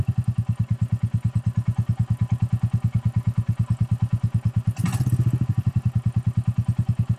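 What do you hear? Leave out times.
Royal Enfield Classic 350's single-cylinder engine idling through its stock chrome exhaust with a DNA stage 2 performance air filter fitted, a steady low thump, with the throttle blipped several times in short revs.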